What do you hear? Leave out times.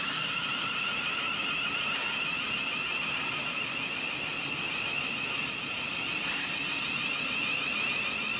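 Thameslink Class 700 electric multiple unit running into the platform.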